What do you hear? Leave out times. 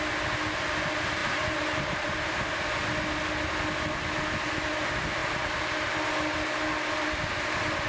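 The tornado chamber's overhead exhaust fan running steadily, a rush of air with a steady hum, drawing the vortex up through the chamber.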